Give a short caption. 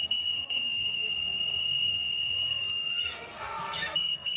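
A sharp hand slap from a high five.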